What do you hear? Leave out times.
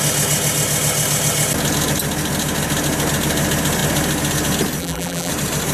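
Off-road truck's diesel engine idling steadily with an even pulse.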